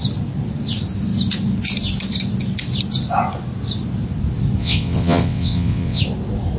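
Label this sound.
bird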